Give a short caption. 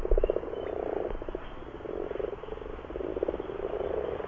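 Chorus of common frogs at a breeding pond: overlapping croaks, each a rapid run of pulses, one after another with brief gaps.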